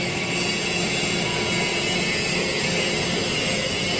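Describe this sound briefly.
Twin-screw food extruder line running: a loud, steady mechanical noise of motors and machinery with a strong high hiss and a few faint steady hums beneath it.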